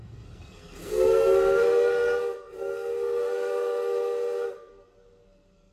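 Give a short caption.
Shay geared steam locomotive sounding two blasts of its chime steam whistle.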